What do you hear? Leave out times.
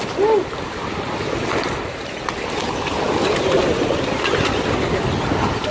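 Surf washing steadily against the granite jetty blocks.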